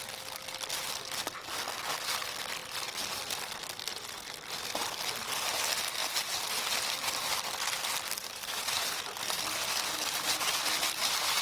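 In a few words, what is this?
plastic glove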